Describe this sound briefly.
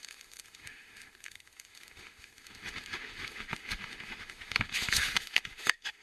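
Skis hissing and swishing through deep powder snow during a descent.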